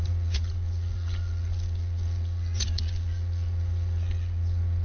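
Steady low electrical hum from the recording setup, with two sharp clicks of computer input: a small one about half a second in and a louder one near three seconds in.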